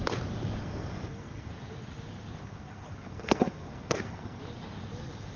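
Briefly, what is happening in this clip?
Softball pitching.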